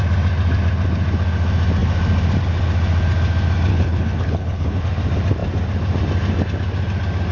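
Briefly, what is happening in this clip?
GE Dash-9 diesel-electric locomotives pulling a loaded iron ore train away from a station.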